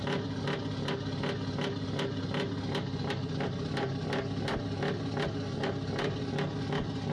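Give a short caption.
A large truck's diesel engine idling loudly and steadily.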